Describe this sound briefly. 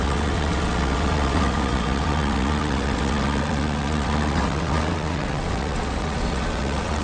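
Scania 111's straight-six diesel engine running at a steady idle with a deep, even hum.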